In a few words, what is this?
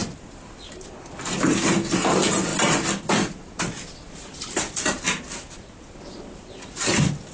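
firewood sticks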